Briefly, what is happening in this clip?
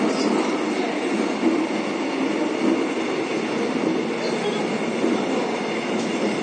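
Seoul Metro Line 9 subway train running between stations, heard from inside the carriage: a steady, loud rumble of wheels on rail and motor noise.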